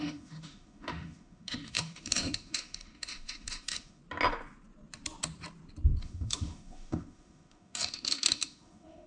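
Clicks and clinks of metal and plastic parts of a guided knife sharpener being handled as the clamp holder is fitted onto its guide rod, with a heavier knock about five and a half seconds in.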